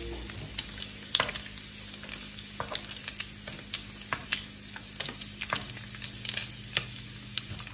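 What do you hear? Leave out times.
Bacon frying in hot grease in a nonstick pan, with many sharp separate pops and snaps of spattering fat.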